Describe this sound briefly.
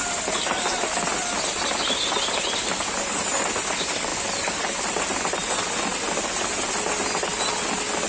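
Light rain pattering and dripping on leaves, steady throughout, with a constant high-pitched hiss above it and a few faint bird chirps.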